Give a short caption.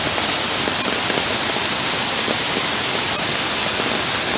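Heavy downpour with floodwater running across a paved walking path, making a dense, steady rushing hiss with no let-up.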